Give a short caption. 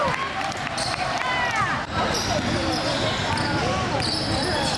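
Basketball game sounds on a hardwood gym floor.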